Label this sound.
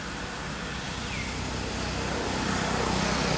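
vehicle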